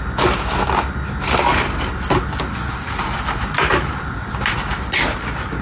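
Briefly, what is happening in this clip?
About half a dozen sharp clicks with light rustling between them: packaging being cut open and handled.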